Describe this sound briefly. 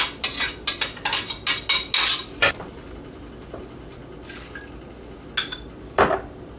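Kitchen utensils and dishes clattering.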